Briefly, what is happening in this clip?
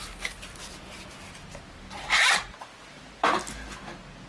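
Unpacking noises.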